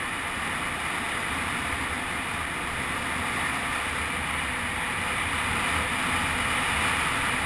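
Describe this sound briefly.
Wind rushing over a helmet-mounted camera while riding a mountain bike on a dirt trail.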